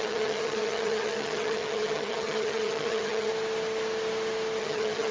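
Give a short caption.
Duct Blaster duct-testing fan running at a steady speed, depressurizing the ductwork for a leakage test, with a steady hum.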